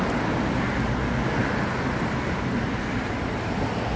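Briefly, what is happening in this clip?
Steady hum of road traffic, a continuous wash of passing vehicles with a low rumble, with no clear animal calls above it.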